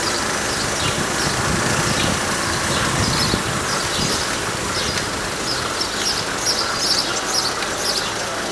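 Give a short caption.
Street traffic noise.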